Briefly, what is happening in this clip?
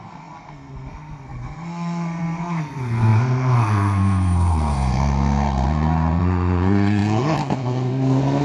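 Renault Clio rally car on a gravel stage, its engine growing louder as it approaches.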